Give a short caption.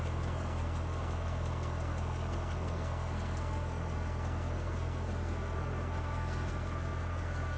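Farm tractor engine running at a steady speed, heard close from the driver's seat as a constant low drone.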